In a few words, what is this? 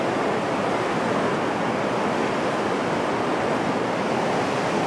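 water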